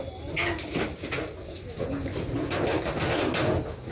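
A bird cooing softly, with rustling and scuffing noises throughout that are loudest about three seconds in.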